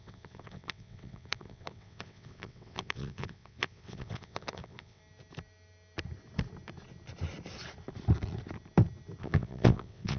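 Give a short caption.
Irregular knocks, rubs and clicks of handling noise from a camera being carried and swung around, over a steady electrical hum.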